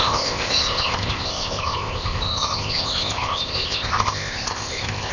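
Birds chirping and calling, with many short rising-and-falling chirps and a quick rattling call of three or four notes repeated every second or so.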